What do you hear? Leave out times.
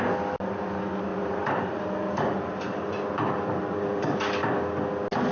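Irregular sharp metallic knocks and clanks, like metal utensils striking large aluminium cooking pots, some in quick clusters, over a steady hum.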